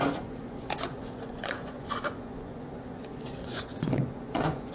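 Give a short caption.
Hands opening a sealed trading card pack box: scattered clicks, taps and scrapes as a cutter works the packaging and the cards are slid out, with several louder knocks along the way.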